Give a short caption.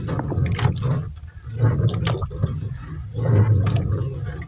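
Water splashing and dripping at the side of a small boat as a fishing longline is worked by hand over the gunwale.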